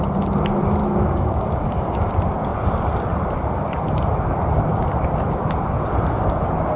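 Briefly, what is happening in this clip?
Dying campfire embers giving off sparse, faint crackles and ticks over a steady low outdoor background noise.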